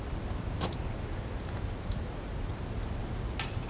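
A few light clicks of a metal cup and pot being handled, the two sharpest about half a second in and near the end, over a steady low rumble.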